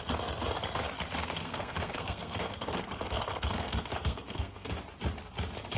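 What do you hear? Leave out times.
Rapid, continuous plastic clacking of a four-player hungry frog marble game, a Hungry Hungry Hippos–style toy. Several players are hammering the levers so the frogs' heads snap out over and over.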